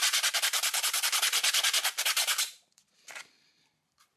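Hand sanding of a 3D-printed tray in wood-like filament: quick, even back-and-forth rubbing strokes that stop abruptly about two and a half seconds in, followed by a few faint handling noises.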